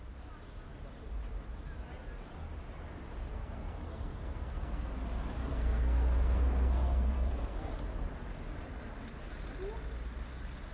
cars, cyclists, tourists
the city, the country & me: july 7, 2013